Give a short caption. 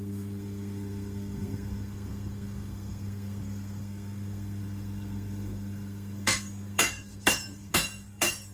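Hand hammer forging a red-hot steel knife blade on an anvil.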